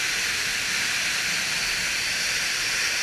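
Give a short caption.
Steady rushing hiss of running water in a cave, unbroken throughout.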